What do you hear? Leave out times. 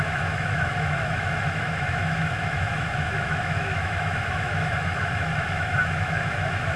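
Steady cockpit noise of an Airbus A321 in flight: an even low drone with a hiss of air over it, unchanging throughout.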